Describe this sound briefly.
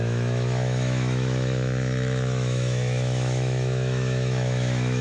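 Small quad ATV engine revving hard as the quad spins circles on sand.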